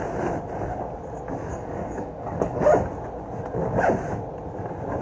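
Zipper on a child's fabric backpack being pulled in a few short strokes, the loudest about halfway through.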